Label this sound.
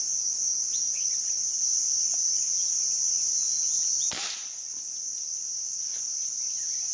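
gunshot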